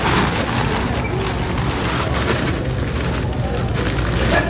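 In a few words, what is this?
plastic bag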